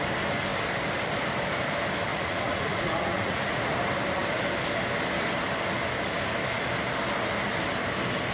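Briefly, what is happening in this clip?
Machinery of a maize puffs snack production line running steadily: motors, conveyor and a rotating drum make a constant mechanical noise with a faint steady whine.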